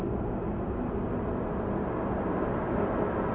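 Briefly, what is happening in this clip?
Waterfall pouring and splashing onto rock: a steady, dense rush of water noise.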